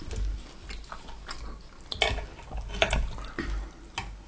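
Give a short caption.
Close-miked chewing and mouth sounds of people eating a meal, with scattered light clicks of a knife and fork on plates.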